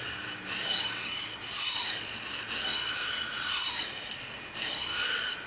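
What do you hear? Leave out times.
Steel blade of a Sanrenmu 710 folding knife scraping back and forth across a wet medium-grit sharpening stone.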